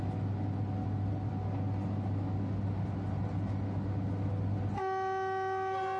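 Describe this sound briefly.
Electric locomotive running with a steady hum heard from the driver's cab.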